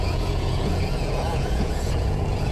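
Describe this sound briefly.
Electric RC rock crawler's motor and geared drivetrain whining in short starts and stops as it is throttled up over rocks.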